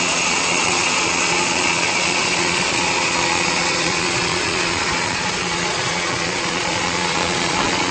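Log band saw running, its blade cutting through a teak log: a steady, unbroken whirring hiss.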